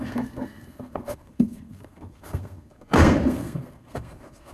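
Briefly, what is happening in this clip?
Plastic push clips of a 2004 Buick LeSabre's door trim panel popping free as the panel is pried off the door.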